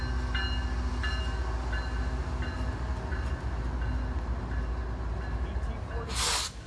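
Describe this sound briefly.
BNSF freight locomotives passing close by.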